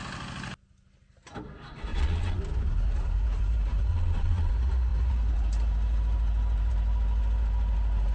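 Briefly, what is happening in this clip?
A walk-behind tractor's engine chugging briefly.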